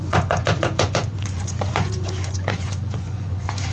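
Plastic spoon knocking against a plastic mixing bowl while stirring a thick bait dough: a quick run of about six taps about half a second in, then two single taps.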